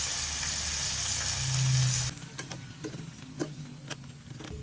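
Flour-coated chicken frying in hot oil: a loud steady sizzle that cuts off abruptly about two seconds in. A fainter sizzle follows, with several light metallic clicks from tongs against the pan.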